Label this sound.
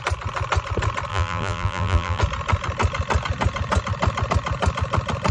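diesel engine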